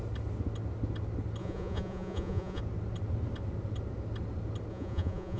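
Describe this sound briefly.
Volkswagen Vento TSI's turbo petrol engine idling at a standstill, heard from inside the cabin as a steady low hum.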